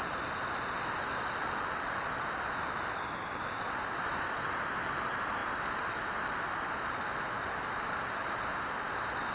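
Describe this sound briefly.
Steady rush of airflow over the onboard camera of a Bixler 2 RC foam plane in flight.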